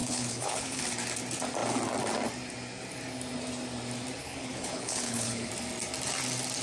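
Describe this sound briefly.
Shark upright vacuum cleaner running on carpet.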